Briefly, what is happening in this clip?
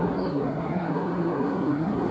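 HXD1C electric freight locomotive and its train slowing as they approach through a curve, giving a steady rumble of wheels on rail and running gear.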